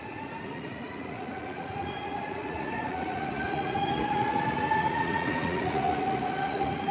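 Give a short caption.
NS VIRM double-deck electric train pulling away, its traction drive whining in several tones that rise steadily in pitch as it accelerates, over a steady rumble of the wheels on the rails.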